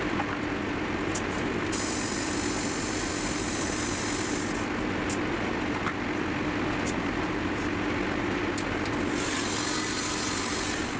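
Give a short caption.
Airbrush compressor running steadily: a constant motor hum under an even hiss.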